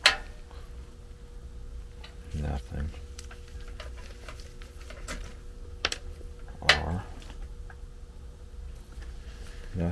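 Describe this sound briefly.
Steady electrical hum from the energized heat pump air handler, under irregular clicks, knocks and clatter of gloved hands handling meter leads and wiring.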